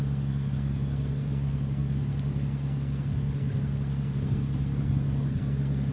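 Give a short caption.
Farm tractor engine running at steady working revs, with a high-pitched whine over it, growing louder as the machine draws nearer.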